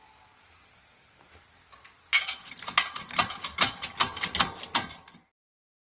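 A rapid, irregular run of sharp mechanical clicks and knocks, several a second, starting a little over two seconds in and lasting about three seconds before it cuts off suddenly.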